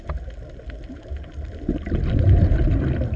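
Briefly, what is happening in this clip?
Underwater ambience.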